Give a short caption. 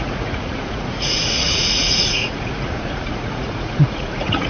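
Scuba diver breathing through a regulator, heard underwater.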